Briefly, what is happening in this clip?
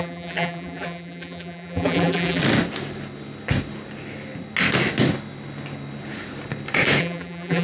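Grape vine leaves being handled on a wooden cutting board: scattered soft rustles and light taps, with a few sharper knocks as a kitchen knife trims a leaf stem against the board.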